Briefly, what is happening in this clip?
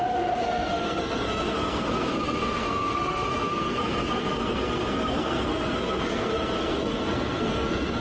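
New York City Subway trains running through an underground station: a steady, loud rumble of wheels on rail.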